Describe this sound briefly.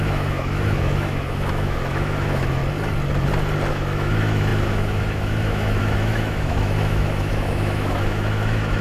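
Triumph Trident 660's inline three-cylinder engine pulling the motorcycle up a steep dirt track in Road riding mode.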